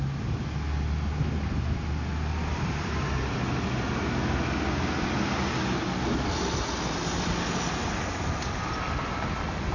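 Gillig low-floor transit bus pulling away through a turn: a steady low engine drone with a faint whine that climbs slowly in pitch as it gathers speed. A thin high whine rises and falls about midway.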